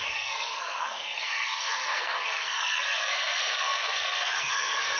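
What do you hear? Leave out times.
Heat gun blowing steadily as it heat-shrinks ceramic window film onto a tractor cab's curved glass.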